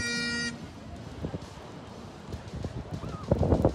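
Great Highland bagpipe sounding a held note over its steady drones, cutting off suddenly under a second in. It is followed by outdoor background noise, with a few low thumps near the end.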